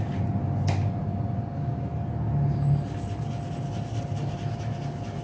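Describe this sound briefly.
Graphite pencil rubbing and scratching on paper as a drawing is shaded.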